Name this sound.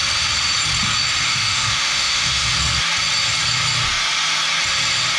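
angle grinder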